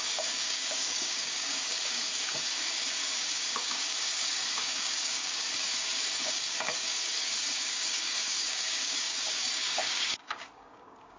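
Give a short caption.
Cooking at a pot.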